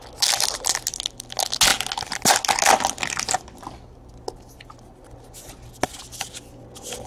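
The wrapper of a Topps Allen & Ginter trading card pack is torn open, a run of crinkling and tearing lasting about three seconds. Then come a few faint clicks as the cards are handled.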